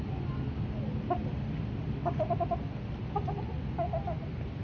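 Ruddy shelducks calling in short, clipped notes: a single call about a second in, then a quick run of about five notes a little past two seconds, and two shorter runs of notes later on.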